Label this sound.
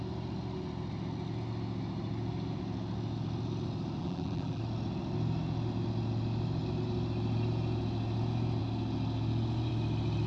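truck engine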